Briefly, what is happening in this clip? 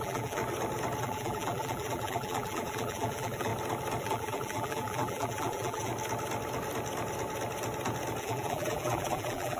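Pfaff electric sewing machine running steadily, its needle going in a rapid, even stitch rhythm while it top-stitches a long straight seam along a folded fabric edge.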